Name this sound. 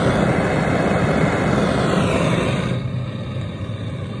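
hammer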